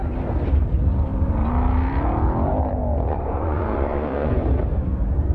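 Ram 1500 TRX's supercharged 6.2-litre V8 revving hard while the truck spins donuts in dirt, its pitch rising and falling several times over a steady low rumble.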